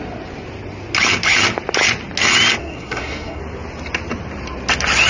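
Small electric screwdriver turning screws: four short runs between a half and two and a half seconds in, then a longer run about four and a half seconds in with a faint rising motor whine.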